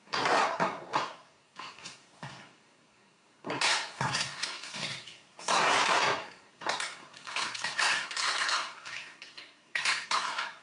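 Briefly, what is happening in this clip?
Makeup containers and packaging being rummaged through on a table: irregular clattering and rustling.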